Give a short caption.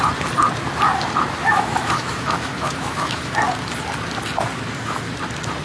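A small dog and its walker moving along a paved road.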